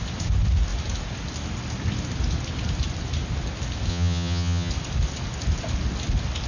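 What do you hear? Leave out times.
Steady rain falling on a brick walk and yard, with low rumbles of thunder.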